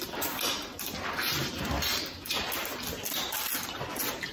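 Close-miked eating sounds: chewing and wet mouth clicks and smacks on boiled crab and seafood, coming irregularly about every half second.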